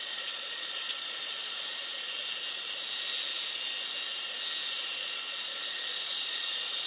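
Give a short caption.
Steady underwater drone heard through a submerged action camera's housing: an even hiss with a constant high-pitched whine and a few fainter steady hums.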